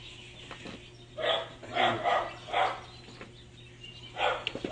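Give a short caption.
A dog barking repeatedly, mostly two barks at a time, over a steady low hum.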